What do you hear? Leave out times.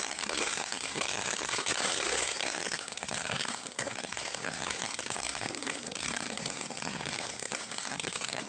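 A consumer ground firework going off: dense crackling and popping from a spray of sparks.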